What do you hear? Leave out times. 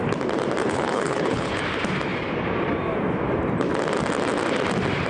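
Aerial fireworks display by Pirotecnia Europla: a dense, unbroken barrage of shell bursts, bangs and crackling with no pauses.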